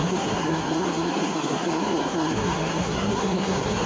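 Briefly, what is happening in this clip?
John Holland Plasser & Theurer track machines, a USP 5000 RT ballast regulator among them, rolling past in convoy: a steady running noise of engines and wheels on rail with a faint steady hum.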